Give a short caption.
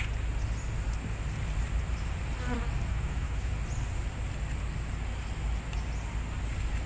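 Steady high-pitched drone of insects, with a few faint short chirps now and then.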